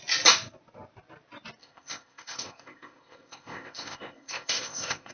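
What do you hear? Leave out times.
Hockey trading cards handled by hand: faint rustles, soft scrapes and light clicks as cards are flipped and slid against one another.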